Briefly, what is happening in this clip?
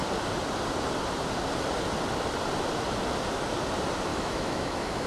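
Steady rush of whitewater rapids on the Cheoah River, an even, unbroken roar of water over rocks.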